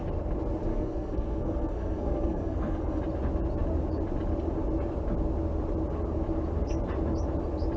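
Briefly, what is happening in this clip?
Metra commuter train heard from inside a passenger car while running along the track.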